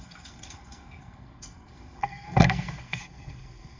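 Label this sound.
room noise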